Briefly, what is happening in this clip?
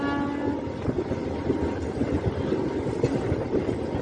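Passenger train running along the track, heard from aboard.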